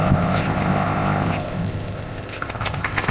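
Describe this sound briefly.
Başak farm tractor's diesel engine running as it tows a loaded wood trailer over rough, brush-covered ground, working harder in two long spells.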